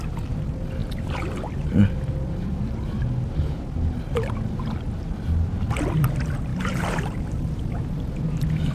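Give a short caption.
Shallow seawater sloshing and splashing several times as a person wades through it and reaches down to the bottom, over a steady low rumble.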